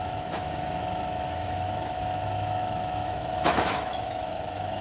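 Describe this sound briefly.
Hand tools clinking and knocking on the metal of a car engine being dismantled, with a few sharp knocks scattered through, over a steady background hum.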